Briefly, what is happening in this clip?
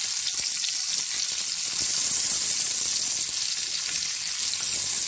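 Whole boiled eggs frying in hot oil in a non-stick pan: a steady, bright sizzle.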